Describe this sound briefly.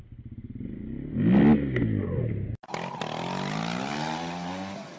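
Off-road motorcycle engines revving up and down across several short clips, each ending in an abrupt cut.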